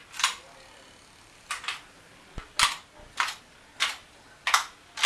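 Mini RC speedboat driven in short bursts on bathwater: about nine brief, irregularly spaced spurts of propeller and motor noise churning the water.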